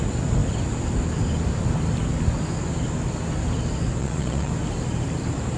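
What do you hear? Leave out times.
Summer insects sounding in a steady high drone with faint regular chirping, over a continuous low rushing noise of flowing river water.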